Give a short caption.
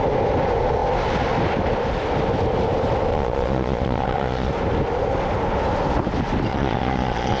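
Longboard downhill at speed: wind rumbling on the camera's microphone over the steady roll of urethane wheels on asphalt. A few brief higher hisses rise above it.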